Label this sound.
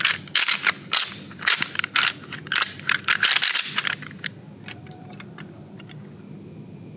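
clicks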